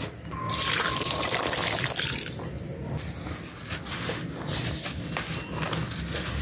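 Grainy red dirt and a wet block of red mud crumbled by hand into a tub of muddy water: gritty crunching and crumbling, with wet trickling and dripping. The noise swells for a second or so early on and then goes on as a steady crackle.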